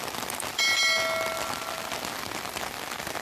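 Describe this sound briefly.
Steady rain falling, an even hiss of drops on surfaces.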